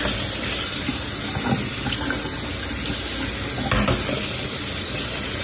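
Kitchen tap running steadily into a stainless steel sink, the stream pouring onto soaked sticky rice in a mesh strainer as it is rinsed by hand. A single sharp knock about three and a half seconds in.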